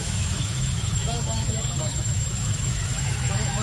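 A steady low rumble with faint, indistinct chatter over it and a thin, steady high whine.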